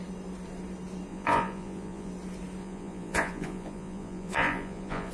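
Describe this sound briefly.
Kitchen knife slicing and dicing a firm, underripe tomato on a wooden cutting board.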